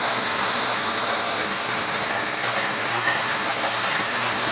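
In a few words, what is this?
rushing water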